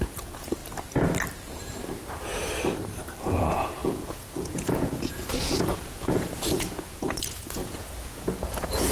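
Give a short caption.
Close-miked eating by two people having grilled fish and kimchi: chewing and biting, with many small irregular clicks and taps of chopsticks against the dishes.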